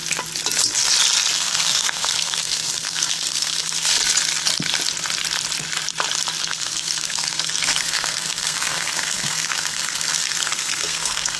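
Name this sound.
frying shrimp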